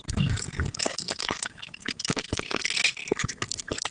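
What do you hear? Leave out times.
Close-up eating sounds of rice and curry eaten by hand: soft chewing and mouth smacks, with fingers scraping across a steel plate.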